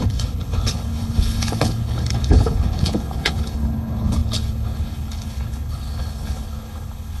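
Ford F-150 driver's door being unlatched and swung open, with a sharp clunk about two and a half seconds in and a few lighter clicks, over a steady low rumble. Rustling and knocks follow as someone climbs into the cab.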